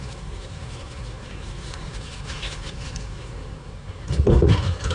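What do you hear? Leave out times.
Scattered knocks and taps from kitchen things being handled on a work surface.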